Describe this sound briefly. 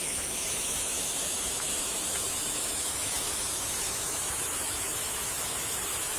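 Steady hissing rush of a waterfall.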